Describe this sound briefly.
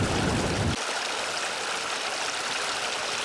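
Steady rush of running water trickling and gurgling into the pond.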